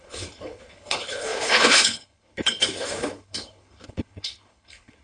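Chopsticks and metal spoons clicking and scraping against ceramic bowls during a meal, in short separate clinks, with one louder noisy stretch of about a second around a second in.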